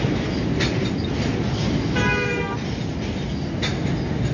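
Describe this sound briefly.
Freight train of empty tank wagons rolling past across a railway bridge: a steady rumble with repeated clicks of the wheels over the rail joints.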